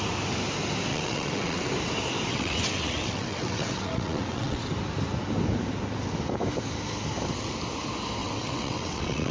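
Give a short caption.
Motorcycle riding through city traffic, heard from the bike: engine running with steady road and traffic noise.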